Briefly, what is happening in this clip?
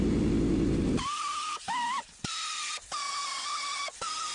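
Handheld air-powered rotary tool running in bursts as it carves a wooden board.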